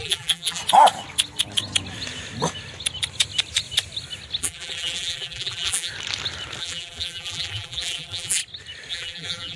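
A small dog barks once, loudly, about half a second in, with a brief higher yelp soon after, among many sharp clicks that come quickly at first and then more sparsely. Birds chirp steadily in the background.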